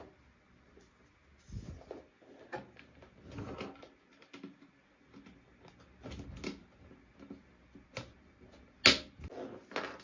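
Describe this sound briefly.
Toy pieces and packaging being handled: irregular clicks, taps and knocks as small items are picked up and set down.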